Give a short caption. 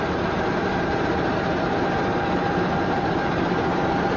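CC206 diesel-electric locomotive passing close by at low speed, its diesel engine running loudly and steadily.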